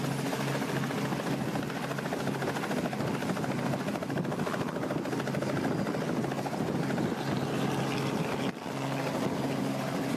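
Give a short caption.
Robinson R44 helicopter running at close range with its rotor turning, a steady engine-and-rotor drone with a regular beat.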